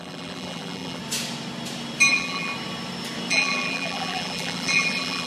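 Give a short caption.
Passenger train rolling past the platform.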